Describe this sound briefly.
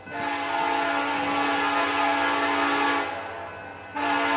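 Diesel locomotive air horn blowing a series of blasts.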